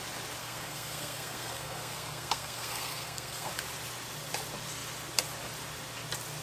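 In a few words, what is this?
frying pan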